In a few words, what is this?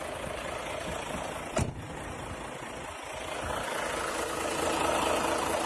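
truck engine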